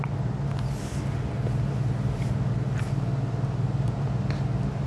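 A motor running steadily, with a low hum and a rushing noise.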